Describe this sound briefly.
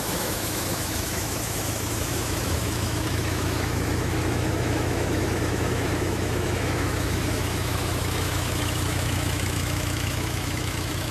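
Multicrop thresher running steadily, powered by a Solis tractor's diesel engine, in a continuous loud mechanical din.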